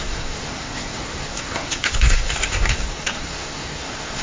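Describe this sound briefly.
Typing on a computer keyboard: several short runs of faint keystroke clicks with pauses between them, as a name is keyed in.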